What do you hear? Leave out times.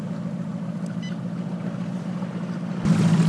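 A few knocks and clicks of gear being handled on a boat deck.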